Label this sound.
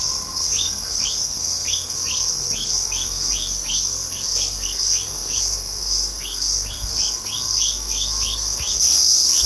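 insects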